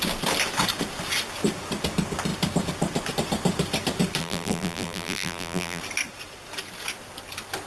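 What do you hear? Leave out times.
Puppies play-fighting on a blanket.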